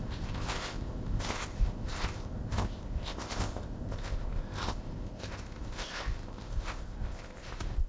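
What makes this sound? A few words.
footsteps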